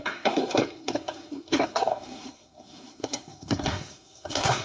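Clear plastic lid of a food chopper bowl being handled and fitted on over chopped onion, garlic and ginger: a run of irregular plastic clicks and knocks.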